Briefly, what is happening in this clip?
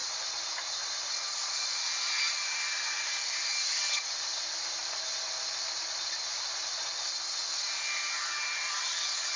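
Sawmill band saw running steadily while cutting through a mahogany log: a loud, continuous hiss of blade and wood.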